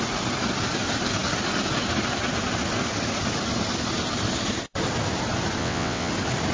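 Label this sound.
waterfall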